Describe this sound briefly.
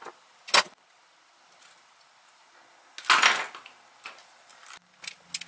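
Hard plastic parts of a Furby's gear-and-linkage mechanism clicking, knocking and rattling as it is pried apart and handled with a screwdriver. The clicks are scattered and irregular, with a handful of louder snaps and knocks among them.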